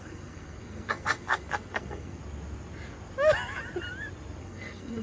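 Chickens clucking: a quick run of four or five short clucks about a second in, then a longer wavering call about three and a half seconds in.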